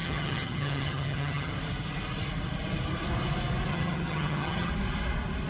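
A Boeing 737's twin jet engines pass overhead and pull away: a loud, steady rumble, with its upper hiss dulling slightly about a second in as the jet recedes.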